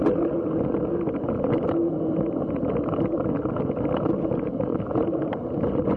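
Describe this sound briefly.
Mountain bike riding fast down a dirt trail: wind buffeting the handlebar-mounted camera's microphone over the rumble and rattle of the bike on the rough ground, with occasional sharp knocks from bumps.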